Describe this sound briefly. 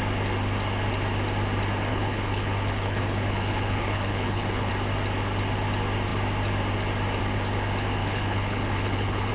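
Steady low hum of a stationary minivan idling, heard inside its cabin, unchanging throughout.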